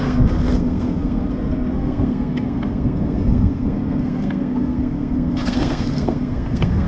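A boat motor running steadily: a low rumble with a steady hum, with wind buffeting the microphone.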